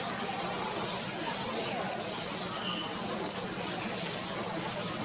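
Steady outdoor ambience: a constant hiss of background noise with faint, scattered bird chirps.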